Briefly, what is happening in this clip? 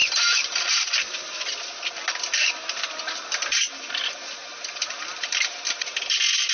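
Irregular metallic clicks and clinks of hand tools and bolt hardware being handled and worked on the golf cart's suspension.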